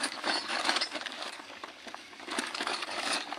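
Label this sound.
metal tools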